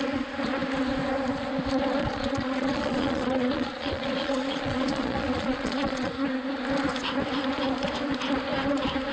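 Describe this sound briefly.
A mass of Africanized honeybees buzzing as a dense, steady hum around a hive that is being worked, with a few faint clicks.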